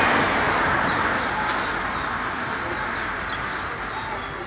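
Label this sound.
rooster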